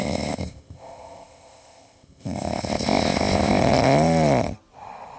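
A sleeping cat snoring: two loud snores, the first ending just under a second in and the second starting about halfway through, with a whistling note that rises and falls near its end. Quieter breathing lies between them.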